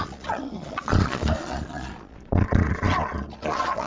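English bulldog growling and snarling as it lunges, with louder bursts about a second in and again at two and a half seconds. It is the aggression of a human-aggressive dog.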